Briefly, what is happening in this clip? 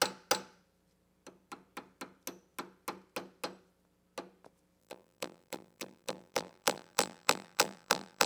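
Metal clicks and taps from a steel band clamp being tightened and finished on a rubber CV axle boot with a banding clamp tool.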